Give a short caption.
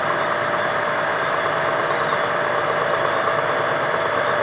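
Steady outdoor ambience: a continuous high-pitched insect trill over a low, even hum of distant machinery.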